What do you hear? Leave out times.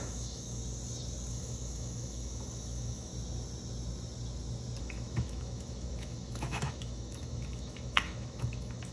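Soft, scattered clicks and squelches of hands pressing marinated chicken pieces into an aluminium foil tray, over a steady low hum and a faint high whine.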